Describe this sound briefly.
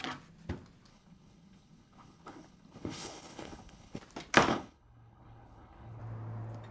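A few knocks and rustles.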